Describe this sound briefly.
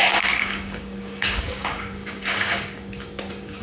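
Splashing and clatter from a clear plastic water bowl on a concrete floor.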